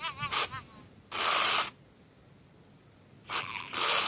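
1998 Snowball Furby talking through a dying speaker: a run of short, wavering high-pitched chirps, then half-second bursts of hiss. After a pause comes another hiss and more chirps at the end, its voice distorted by the failing speaker.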